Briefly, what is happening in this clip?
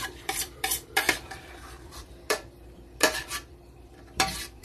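Metal spoon scraping and clinking against a stainless steel saucepan and a ceramic casserole dish as a thick, creamy filling is scooped out and spread.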